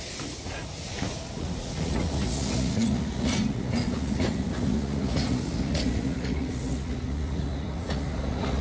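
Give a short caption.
PKP Pt47 steam locomotive pulling away with a train: a loud steam hiss from its cylinder drain cocks over slow exhaust beats.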